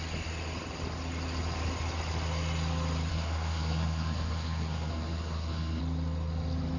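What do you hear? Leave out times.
A vehicle engine idling steadily close by.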